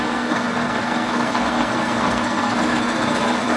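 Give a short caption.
Drill press running with a 1 3/8-inch Forstner bit, slowly boring an angled through-hole in a pine board.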